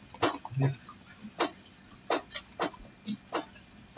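Computer keyboard typed slowly and unevenly: about ten separate key clacks with uneven gaps, plus a short low thump about a second in.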